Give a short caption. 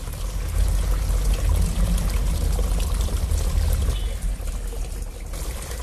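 Water spilling and trickling steadily down a small stepped rock waterfall into a garden fish pond.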